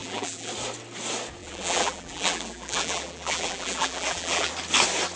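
Footsteps crunching on beach pebbles as several people in boots walk over the shingle, about two crunches a second, the loudest near the end.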